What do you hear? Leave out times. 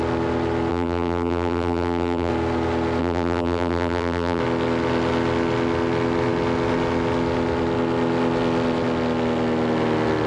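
Engine and propeller of a powered paraglider running steadily in flight, a constant drone.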